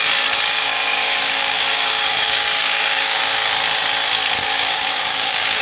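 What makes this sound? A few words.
impact wrench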